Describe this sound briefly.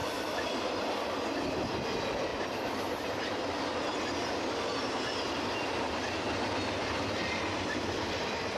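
Union Pacific double-stack container train's cars rolling by: a steady rumble and clatter of wheels on rail, with faint high wheel squeal now and then.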